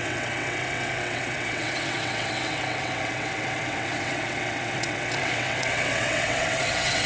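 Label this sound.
lathe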